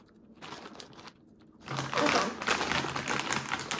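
Kettle corn being crunched and chewed with the mouth close to the microphone, a quick crackly run of crunches that starts about two seconds in and continues.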